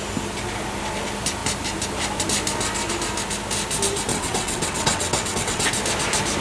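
Felt-tip marker scribbling on paper, colouring in with quick back-and-forth strokes, several a second. The strokes start about a second in and ease off near the end.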